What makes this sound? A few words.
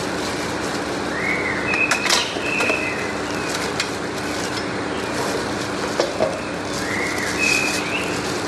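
plastic bag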